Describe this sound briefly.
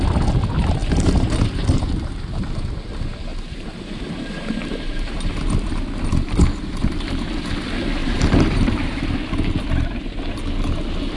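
Mountain bike ride noise picked up by an on-board camera: tyres rolling over a dirt and gravel track with rattling knocks from bumps, and wind buffeting the microphone.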